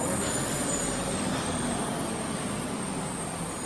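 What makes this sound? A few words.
light rail train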